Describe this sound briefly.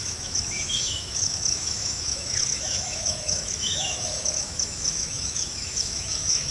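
Steady, high-pitched chorus of crickets and other insects.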